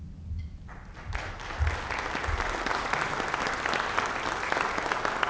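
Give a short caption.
Audience applause.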